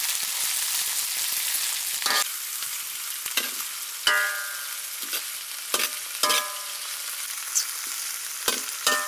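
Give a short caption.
Grasshoppers deep-frying in hot oil in a metal wok, a steady sizzle, while a metal ladle stirs them and knocks against the wok again and again, each knock ringing briefly.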